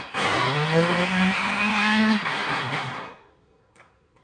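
Countertop blender chopping sliced raw carrot: a click as it is switched on, then the motor spins up with a rising whine, runs for about two seconds and winds down as it is switched off.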